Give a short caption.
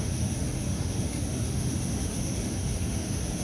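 New Idea Uni-System 801 power unit with an 818 combine running steadily while harvesting barley: a continuous drone of engine and threshing machinery.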